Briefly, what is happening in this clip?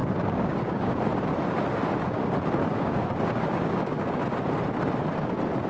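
Jet airliner engines heard from the airfield edge: a steady rushing noise with no clear whine, even in level throughout.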